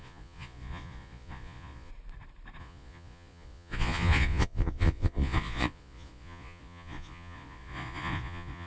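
Scraping and knocking of a climber's body, clothing and camera against sandstone, muffled by the camera's waterproof housing. About halfway through comes a louder two-second burst of scrapes with several sharp knocks.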